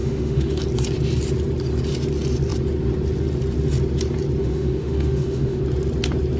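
Steady low hum of a running motor or appliance, with a few faint clicks and soft handling sounds from hands rolling a raw fish fillet.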